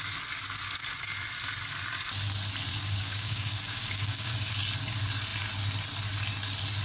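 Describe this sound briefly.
Bacon strips frying in a nonstick frying pan: a steady sizzling hiss with fine crackling.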